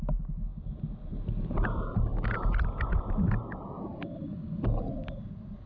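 Whitewater kayaking in floodwater: a loud splash as the camera goes into the brown water, then a muffled low rumble with the high sounds gone. About one and a half seconds in, rushing, splashing water comes back as it surfaces, with sharp knocks and a steady low rumble on the microphone.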